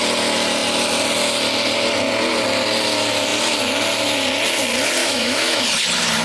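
Diesel 4x4 pickup truck pulling a sled at full throttle, its engine running hard and steady. The engine's pitch wavers up and down through the middle of the pull.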